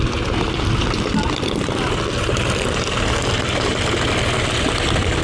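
John Deere 5050 D tractor's three-cylinder diesel engine idling steadily.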